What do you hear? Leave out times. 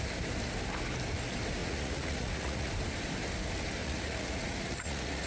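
Steady outdoor ambience of a city riverbank: a hiss of flowing water over a low rumble of distant road traffic.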